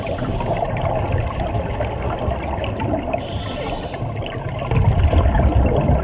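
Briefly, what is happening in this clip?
Scuba divers breathing through regulators underwater.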